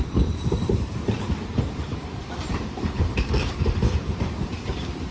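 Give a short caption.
Green Mover low-floor articulated tram rolling past.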